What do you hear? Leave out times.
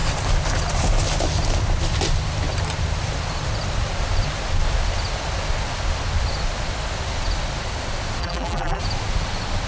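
Open-field ambience: a low wind rumble.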